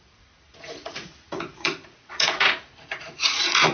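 Small wooden block rubbing and scraping against plywood and a square metal sleeve as it is handled, in a run of short strokes starting about a second in, the loudest near the end.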